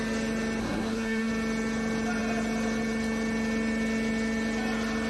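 Hydraulic metal baler running: its motor-driven hydraulic pump gives a steady, even-pitched mechanical hum.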